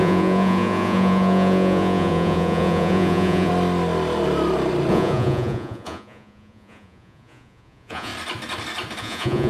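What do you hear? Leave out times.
KTM Duke 200's single-cylinder four-stroke engine starting and running with its pitch rising and falling.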